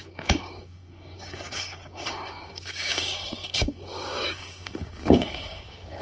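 Paperback books being handled and set down on a wooden floor: rustling of covers and bag, a couple of light knocks, and one louder thud about four and a half seconds in as a book is laid down.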